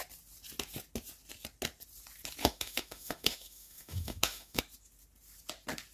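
Tarot cards being handled and laid down by hand: a string of light, irregular clicks and taps.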